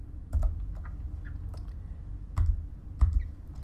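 Computer keyboard typing: a few scattered keystrokes with irregular pauses between them.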